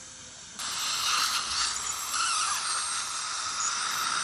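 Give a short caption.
Ultrasonic dental scaler running with its water spray, together with the hiss of a saliva ejector, as it scales thick tartar off the lower front teeth.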